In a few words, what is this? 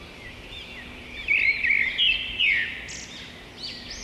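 bird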